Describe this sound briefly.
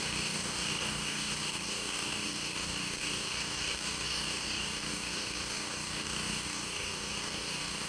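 1949 Bready walk-behind tractor's engine running steadily under load as it drags a branch on a choker cable, slowly growing a little quieter.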